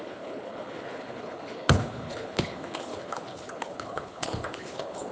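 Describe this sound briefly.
Table tennis rally: sharp clicks of the celluloid ball off the bats and the table.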